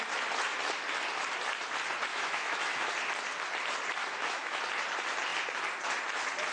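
Audience applauding, a dense, even clapping.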